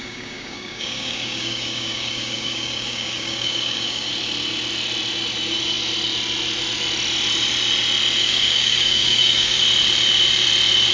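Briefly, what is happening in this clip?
CNC wood lathe cutting a wooden spindle: a steady high machine whine over the hiss of wood being cut away.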